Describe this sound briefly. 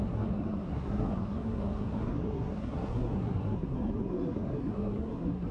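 Wind buffeting the microphone in a steady low rumble, over the wash of waves on the shore.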